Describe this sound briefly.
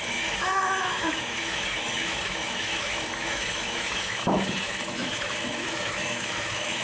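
KitchenAid Classic stand mixer running steadily, its beater churning pastry dough in the steel bowl.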